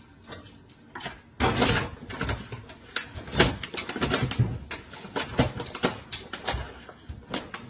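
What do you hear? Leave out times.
Cat clambering on a microwave and rummaging in a kitchen cabinet, giving a run of irregular knocks and clatters.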